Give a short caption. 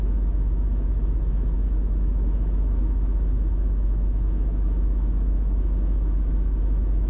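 Car driving at a steady speed: an even, deep rumble of road and engine noise that holds steady throughout.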